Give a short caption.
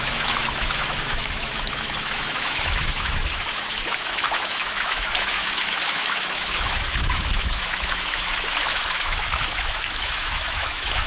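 Water crowded with dying menhaden: a steady rain-like patter of many small splashes and crackles at the surface, with occasional low rumbles.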